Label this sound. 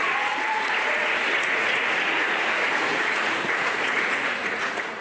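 applause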